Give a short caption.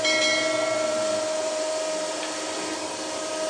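Conventional surface grinder running, its motors giving a loud steady hum with two held tones, while the table traverses back and forth on automatic feed.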